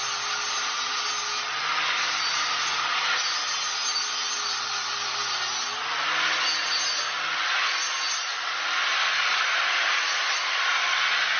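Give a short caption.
Corded angle grinder with a cut-off wheel cutting through a steel snow plow cutting edge: a loud, steady grinding hiss over the motor's hum.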